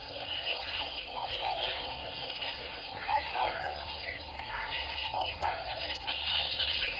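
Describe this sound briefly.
Bird chorus.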